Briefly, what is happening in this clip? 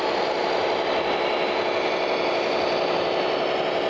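Steady mechanical running of radio-controlled model trucks and construction machines.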